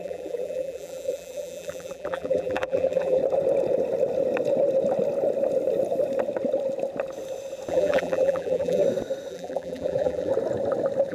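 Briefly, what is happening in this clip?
Scuba breathing heard underwater.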